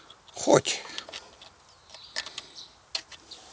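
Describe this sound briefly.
A screwdriver scraping a baked-on old paper gasket off the metal face of a Suzuki Swift thermostat housing.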